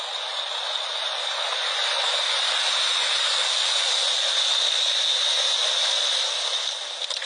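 Car tyres rolling over a gravel driveway: a steady hissing crunch that slowly grows louder as the car approaches, then falls away just before the end as it stops.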